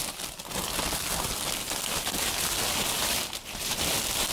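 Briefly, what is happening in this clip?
Plastic garbage bag being handled, rustling and crinkling continuously with louder crumples here and there.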